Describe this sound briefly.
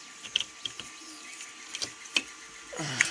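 Irregular small metallic clicks and taps of hand tools and parts being worked on a small engine's carburetor and throttle linkage, over the steady faint hum of a 3D printer.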